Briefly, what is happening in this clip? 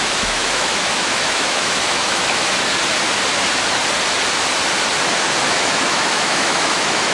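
Steady rushing of a swollen, silt-laden river in flood, a loud unbroken noise of fast water.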